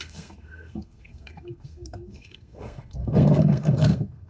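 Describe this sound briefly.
Water left in a car radiator after a flush dripping into a plastic basin, with scattered small knocks.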